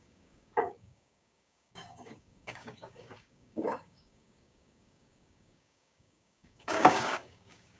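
Mostly quiet, with a few brief faint knocks and rustles of handling. Near the end comes a short, louder rustle of a paper towel being pulled and handled.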